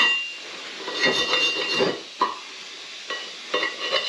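Wire pipe-cleaner brush scrubbing along the gasket groove of a cast-iron wood stove door: a few short scraping strokes, with light clicks between them.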